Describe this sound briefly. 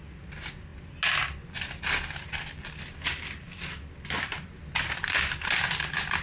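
Intermittent kitchen prep handling sounds: a cleaver scraping chopped garlic across a wooden chopping board into a stainless-steel bowl, and dried spices such as bay leaves being dropped in. These come as scattered sharp clicks and taps with longer rustling stretches.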